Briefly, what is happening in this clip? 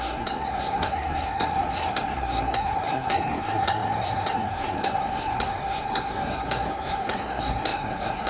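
Bucket milking machine running.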